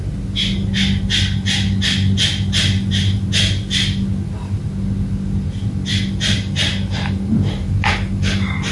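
A cat with its face at a basin of water makes faint, short rhythmic sounds at about three a second, in two runs of a few seconds each. A single sharper click comes about eight seconds in, over a faint steady low hum.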